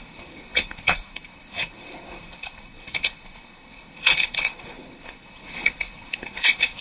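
Scattered small clicks and taps of an opened personal cassette player's plastic case and circuit board being handled, with a power plug pushed into its socket. The two loudest clicks come about four seconds in and near the end.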